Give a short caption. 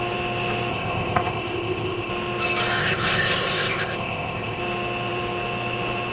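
Portable table saw running with a steady motor whine, cutting 3/4-inch plywood.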